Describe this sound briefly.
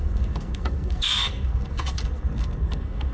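Brown-headed cowbirds calling.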